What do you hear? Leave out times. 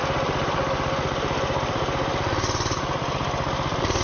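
Coleman RT200 minibike's 200cc single-cylinder four-stroke engine running under way, its engine speed shifting now and then as the throttle changes.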